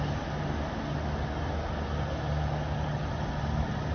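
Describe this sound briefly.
V/Line VLocity diesel multiple unit running along the line: a steady diesel engine hum over wheel and rail noise.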